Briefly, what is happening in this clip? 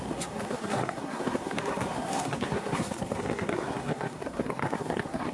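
Monotype XV ice yacht sailing at speed: its steel runners hiss and chatter over the ice in a continuous rough scraping, with many sharp clicks and knocks. Wind buffets the microphone.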